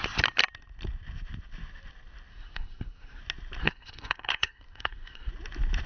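Irregular sharp clicks and knocks over a low rumble: rubbing and knocking on an action camera strapped to a dog's back as she moves about.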